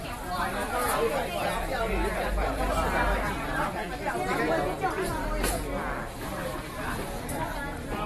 New Taipei City, Taiwan - Traditional markets
Xindian District, New Taipei City, Taiwan